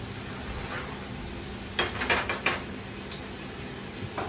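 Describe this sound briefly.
Chicken thighs frying quietly in a skillet.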